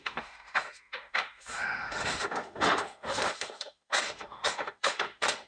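A knife blade worked through a sheet of paper in a series of short, rough, papery rasps, faster and more regular in the second half: a paper-slicing test. The edge is still dull, so it snags and tears the paper instead of slicing cleanly.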